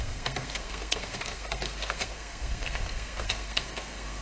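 Computer keyboard typing: a steady run of quick, irregular keystroke clicks, faint.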